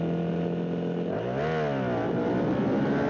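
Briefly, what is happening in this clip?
Yamaha MT-07 parallel-twin engine with an aftermarket MIVV GP carbon exhaust, heard while riding. It is pulling under throttle, its pitch rising and easing off.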